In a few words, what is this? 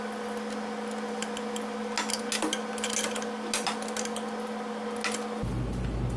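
metal hardware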